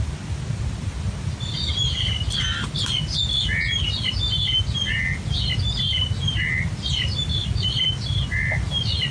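A bird chirping: a quick run of short, high chirps starts about one and a half seconds in and keeps on almost to the end. Two sharp clicks come about two and a half seconds in, over a faint, steady low rumble.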